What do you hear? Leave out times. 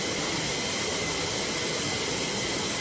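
F-15E Strike Eagle's twin turbofan engines running at ground idle: a loud, steady roar under a high, even whine.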